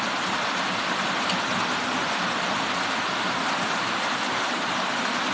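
A steady, even hiss at a constant level, with no rhythm or separate knocks in it.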